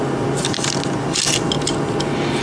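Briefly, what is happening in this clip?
Scattered light plastic clicks and taps from a Transformers Deluxe Ratchet action figure being turned over in the hands and its jointed parts moved, over a faint steady hum.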